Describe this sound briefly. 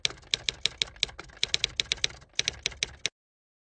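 Rapid typing on keys.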